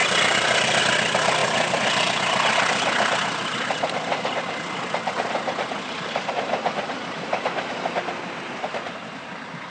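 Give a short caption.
A KAI diesel-electric locomotive hauling passenger coaches approaches.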